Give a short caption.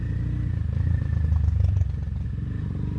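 GPR 250 motorcycle engine running on the move.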